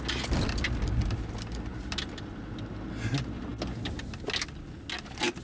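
Inside the cabin of a Land Rover Discovery 2 crawling over rough ground: the diesel engine runs low and steady under repeated sharp clicks and rattles from the jolting body and loose interior items, the loudest knock about half a second in.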